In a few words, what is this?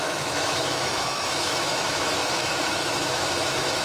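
booster pump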